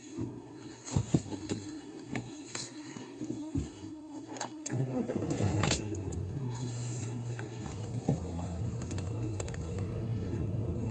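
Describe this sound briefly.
Keys jangling and clicking at the ignition.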